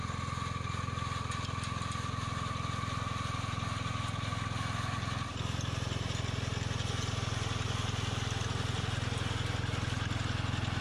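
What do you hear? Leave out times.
Husqvarna Rider riding mower's engine running steadily.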